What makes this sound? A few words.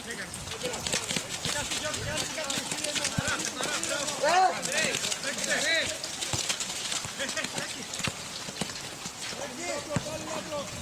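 shouting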